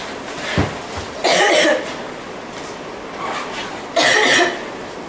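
A person coughing twice, each cough about half a second long and some two and a half seconds apart, in a quiet reading room.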